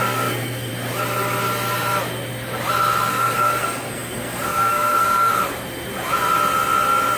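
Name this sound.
printer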